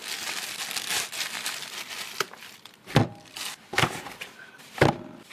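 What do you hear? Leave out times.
Product packaging being opened and handled by hand: wrapping crinkling and tearing, with irregular clicks and knocks as box parts are opened and set down.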